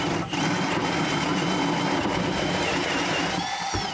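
A hole saw on a cordless drill cuts a round vent hole through the back of a cabinet and the wall behind it. It runs steadily with a constant high whine, changes pitch and stops near the end.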